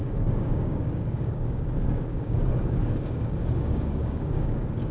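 Steady low rumble of a Peugeot car driving on a highway, engine and tyre noise heard inside the cabin.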